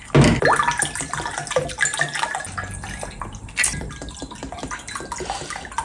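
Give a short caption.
Whisky poured from a bottle into a stemmed glass: a splashing, trickling flow that comes and goes, with a few sharp clinks of glass.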